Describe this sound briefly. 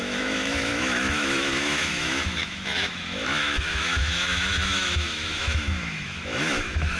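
Motocross bike engine heard from the rider's onboard camera, revving up and dropping back over and over as the rider accelerates and shifts, with frequent low thumps and wind rumble on the microphone.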